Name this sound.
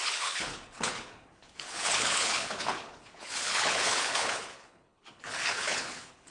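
metal roofing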